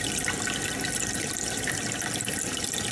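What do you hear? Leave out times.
Water bubbling and trickling steadily in an aquarium from its filter and air bubbles, with a fine crackle of small pops.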